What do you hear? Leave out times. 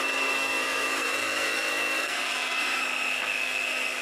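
Small Craftsman portable air compressor running steadily with a high motor whine, supplying a paint spray gun; the owner says it is too small to keep up with the gun.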